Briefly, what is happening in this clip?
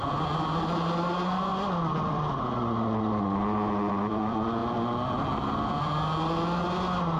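Vortex ROK GP 125cc two-stroke kart engine at racing speed, running loud throughout.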